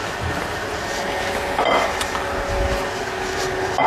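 A ceramic salad bowl being fetched and handled: one sharp clink of crockery about two seconds in, and a knock as the bowl is set down on the countertop at the very end, over a faint steady hum.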